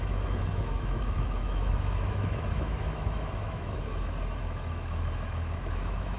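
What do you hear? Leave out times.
Farm tractor's diesel engine running steadily while the front loader carries and stacks large square hay bales, its low rumble swelling and easing as the tractor manoeuvres.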